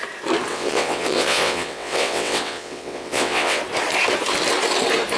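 Non-woven fabric sheets and corrugated plastic boards rustling and crinkling as they are handled and folded, with a few small knocks; the rustling gets busier and louder in the second half.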